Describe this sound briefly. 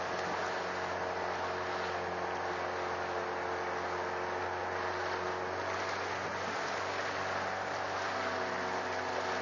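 Motorboat engine running steadily under way, a stack of even hum lines, with wind on the microphone.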